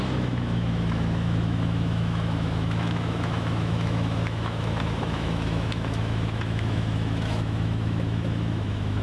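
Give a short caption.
Nissan Skyline R34 GT-R's twin-turbo RB26DETT straight-six idling steadily at the exhaust.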